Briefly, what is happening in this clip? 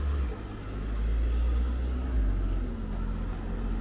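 A car driving past.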